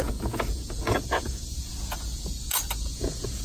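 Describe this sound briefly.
A T45 Torx seatbelt anchor bolt being turned out of the rear pillar with a hand tool.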